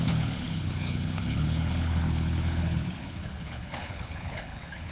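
A motor vehicle's engine running close by with a steady low hum for about three seconds, then dropping away quickly.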